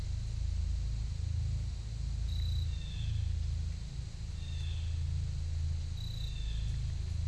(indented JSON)
{
  "title": "Lower Alloways Creek, NJ, USA - tindall island",
  "date": "2009-05-19 02:00:00",
  "description": "Natural preserve road through forest and, eventually, marshland. Quiet roadside recording builds to an encounter.",
  "latitude": "39.40",
  "longitude": "-75.40",
  "altitude": "7",
  "timezone": "America/New_York"
}